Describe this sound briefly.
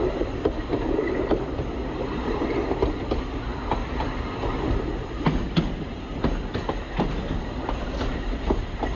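Alishan Forest Railway narrow-gauge train running, heard from the cab: a steady low rumble, with irregular clicks and knocks from the wheels on the track.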